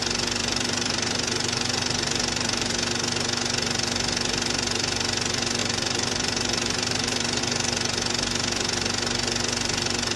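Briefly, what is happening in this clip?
Cine film projector running: a steady mechanical whirr with a low hum.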